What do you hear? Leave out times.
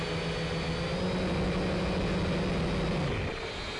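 Small toy quadcopter's electric motors and propellers whirring without a break, their pitch wavering up and down as the throttle changes.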